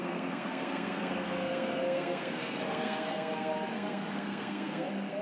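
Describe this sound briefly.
A high-deck coach bus driving past, its engine and tyre rumble mixed with motorcycle traffic. Voices are heard over the traffic.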